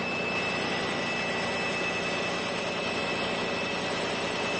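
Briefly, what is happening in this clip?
Rebuilt Caterpillar 3412 V12 marine diesel engine running on a test run just after starting, loud and steady.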